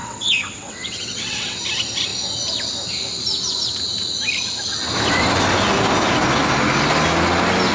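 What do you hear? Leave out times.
Birds chirping in the open air over a thin steady high tone.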